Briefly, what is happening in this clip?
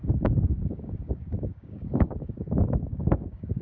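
Strong wind buffeting the microphone, loud and in irregular gusts.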